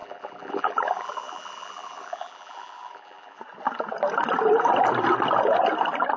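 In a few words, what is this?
scuba bubbles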